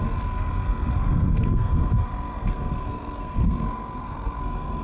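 Low rumble of wind on the microphone under a constant high-pitched whine, with a few light clicks.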